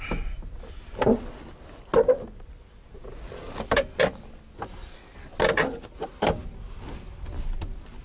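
Rear bench seat cushion of a Mercedes W116 being lifted and worked out of the car: a series of knocks and bumps with scraping as it comes free.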